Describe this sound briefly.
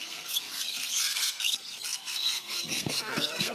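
A flock of rainbow lorikeets screeching and chattering in a dense, overlapping chorus.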